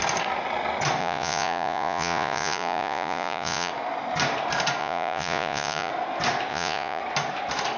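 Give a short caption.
Blaisdell engine-compressor running.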